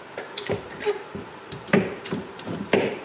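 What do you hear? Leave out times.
A hand tool scraping gristle off a boiled bear skull.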